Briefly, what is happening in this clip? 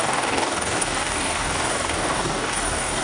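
Eurocopter EC120 Colibri's Turbomeca Arrius turboshaft and rotors running, heard from inside the cabin: a dense, steady rotor and engine noise with a thin, steady high turbine whine over it.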